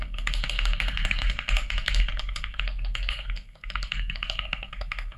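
Fast two-handed typing on a mechanical keyboard with a 3D-printed PLA case mounted on TPU gaskets and partly fitted with linear switches: a rapid, even run of key clacks, with a short lull a little past halfway.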